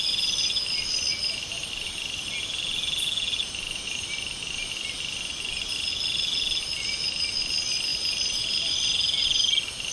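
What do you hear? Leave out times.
Night insects chirping in regular repeating bursts.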